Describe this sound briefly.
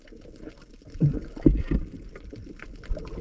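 Muffled underwater rush and gurgle of water moving over a submerged camera as it is carried through the water, swelling and fading in surges.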